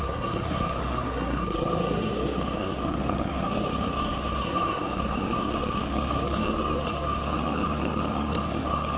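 Yamaha WR450F's single-cylinder four-stroke engine running steadily while the motorcycle rides along, easing off briefly about two seconds in and again about five seconds in.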